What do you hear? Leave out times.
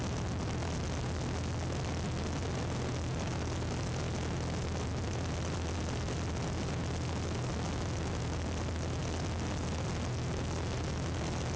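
Great Lakes biplane's propeller engine in steady cruise, a loud, unchanging low drone under heavy rushing air noise from the open-air slipstream.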